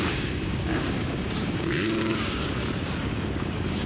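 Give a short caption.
Yamaha YZ250 single-cylinder two-stroke engine being ridden.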